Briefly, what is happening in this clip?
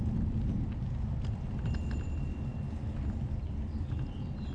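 Wind buffeting the microphone of a moving ride camera, a steady low rumble, with scattered knocks and a few brief high-pitched squeals or tones.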